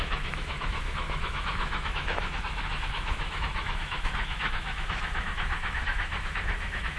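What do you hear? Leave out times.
Steam locomotive McCloud No. 18 running away into the distance with a steady low rumble and hiss.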